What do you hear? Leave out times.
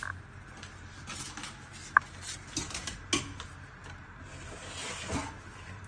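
Dry lasagne sheets being handled and laid into a glass baking dish: scattered light clicks and taps of the stiff pasta against itself and the glass.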